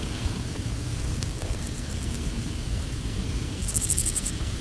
Saint-Martin-de-Nigelles, France - Grasshoppers
On a very hot summer day, grasshoppers singing in the tall grass burned by the sun.